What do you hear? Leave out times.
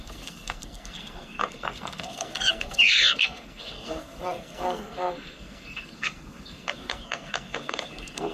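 Mynas at a bird table calling, in repeated bursts of fast harsh notes.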